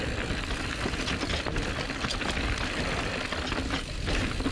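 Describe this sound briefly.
Calibre Sentry mountain bike ridden at speed on a dirt singletrack descent: a steady rush of tyre noise and wind buffeting on the microphone, with the bike's chain and frame clattering over bumps throughout.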